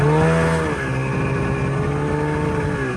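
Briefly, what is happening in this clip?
Snowmobile engine idling steadily.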